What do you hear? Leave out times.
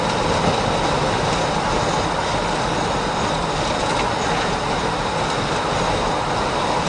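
Steady road and engine noise inside a moving police patrol car, with a thin steady high tone running underneath.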